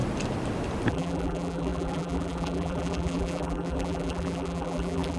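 Underwater sea noise heard through a camera housing: a steady wash with scattered short, sharp clicks and crackles, one a little louder about half a second in.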